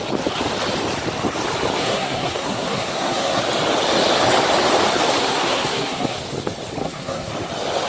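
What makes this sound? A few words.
surf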